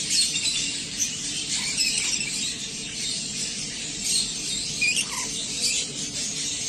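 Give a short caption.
Rainbow lorikeets chattering: a continuous stream of short, high squeaks and chirps.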